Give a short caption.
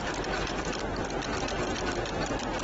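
FOXSEW FX-M350 moccasin ornamental stitching machine running steadily, a fast, even clatter of needle strokes as it stitches a shoe upper to a jute espadrille sole.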